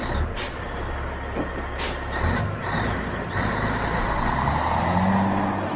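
A heavy truck running with a steady low rumble, and two short, sharp hisses of air about a half and two seconds in.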